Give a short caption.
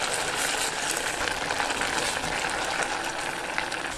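Risotto rice simmering in saffron vegetable broth in a stainless steel pot as a spatula stirs it: a steady bubbling hiss.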